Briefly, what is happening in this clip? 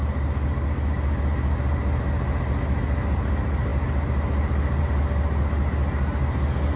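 GE U20 diesel-electric locomotive running under way: a loud, steady, low engine drone heard close up from beside the cab, with a faint steady whine above it.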